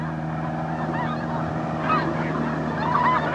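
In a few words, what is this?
light aircraft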